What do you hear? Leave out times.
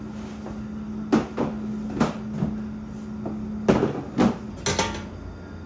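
Irregular sharp knocks and clacks of hard kitchen objects, such as utensils, trays and tools, being handled and set down during bakery work.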